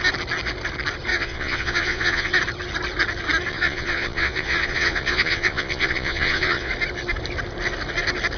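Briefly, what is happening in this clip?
A large flock of mallards quacking and chattering together in a continuous, overlapping chorus. The hungry ducks are crowding in and calling for food.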